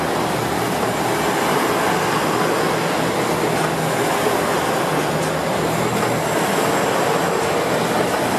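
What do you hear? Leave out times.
JR Shikoku 2000-series diesel express trains running through the station, their diesel engines pulling under power with a steady rolling rumble from the wheels on the rails.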